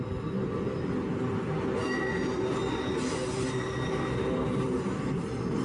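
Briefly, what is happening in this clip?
Wagons of a passing ore train rolling by at close range, with a steady heavy rumble of wheels on the rails.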